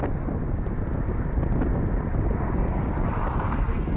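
Steady road and wind noise from a car driving along a highway, with wind rumbling on the microphone; a passing vehicle swells briefly about three and a half seconds in.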